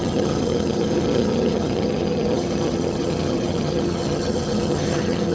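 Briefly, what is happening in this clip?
Drill press running with a Dremel end mill bit, grinding a shallow recess into a carbon fibre plate as the plate is moved around under the cutter: a steady motor hum with the cutter's grinding noise over it.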